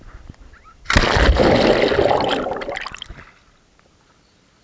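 A sudden big splash in lake water right at the microphone, then sloshing water that fades out over about two seconds.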